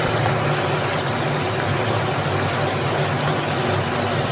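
Onions and chopped vegetables frying in a steel pan on a gas stove: a steady sizzle with a low hum beneath it.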